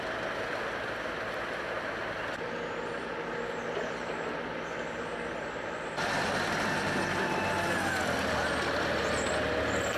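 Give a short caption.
Outdoor traffic noise with vehicle engines running, changing abruptly at several edits.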